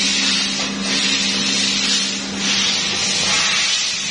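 Loud steady hiss of running workshop machinery, swelling and easing every couple of seconds, over a low hum that fades out about two and a half seconds in.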